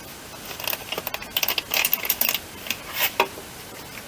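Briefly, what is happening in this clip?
Bursts of scraping and rustling with scattered sharp clicks, from a gloved hand working inside a car's front wheel arch.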